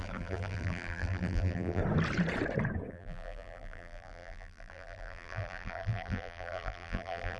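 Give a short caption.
Swimmer kicking through pool water, heard underwater.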